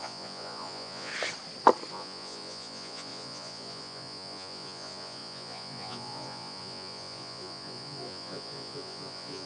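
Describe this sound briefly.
Steady high-pitched drone of insects.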